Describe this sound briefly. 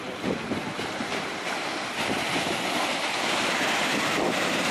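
Small waves breaking and washing up a sandy shore, with wind buffeting the microphone.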